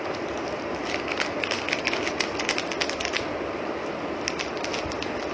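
Clear plastic pouch crinkling as it is folded and squeezed in the hands, in two spells of quick crackles.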